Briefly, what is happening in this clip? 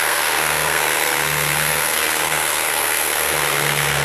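Diesel farm tractor engine running hard under a heavy pulling load, its note swelling and dipping, with a loud steady hiss over it.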